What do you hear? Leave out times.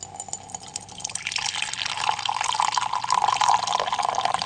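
Liquid pouring in a steady stream into a ceramic mug, its pitch rising slowly as the mug fills.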